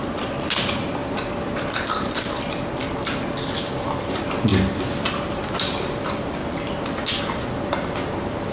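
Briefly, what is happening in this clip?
Close-miked eating sounds: scattered wet clicks and crackles of a shrimp being peeled by hand and chewed, with a faint steady hum underneath.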